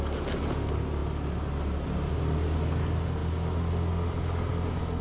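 Motor scooter engine running at a steady cruise, a constant low hum under road noise.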